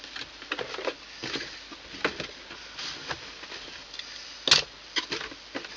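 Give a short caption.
Cardboard parcel being opened by hand: flaps pulled back and the packing rustled, with irregular scraping, crinkling and sharp knocks of cardboard handled and set down.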